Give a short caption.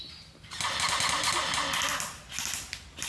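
Full-auto gunfire played through a speaker-based sound device fitted to an airsoft PKM, using a Colt M4 gunshot sample from Counter-Strike: Source.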